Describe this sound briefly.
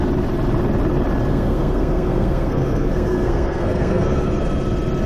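Helicopter's turbine engine and rotor running steadily, heard from inside the open-door cabin as it lifts off and climbs.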